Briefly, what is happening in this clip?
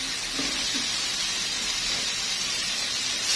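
Onion, garlic and tomato sizzling in hot oil in a wok.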